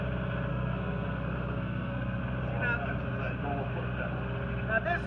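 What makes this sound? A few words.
skid steer loader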